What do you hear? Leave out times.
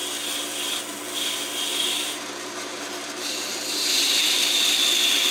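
Wood lathe spinning a hard maple blank while a turning gouge, and later a flat chisel, cuts and scrapes the ends down to bearing size; the cutting comes in stretches over a steady motor hum.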